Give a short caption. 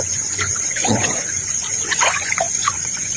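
Muddy river water splashing and sloshing around a person wading through it, in irregular surges with his strides.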